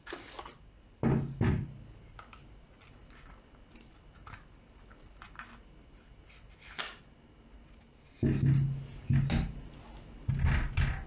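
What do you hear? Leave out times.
Clicks, knocks and short scrapes of a KJW MK1 airsoft pistol and its hard plastic 3D-printed stock being handled and worked apart.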